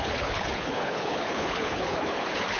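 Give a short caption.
Steady rush of the North Fork of the Virgin River flowing through the narrow canyon.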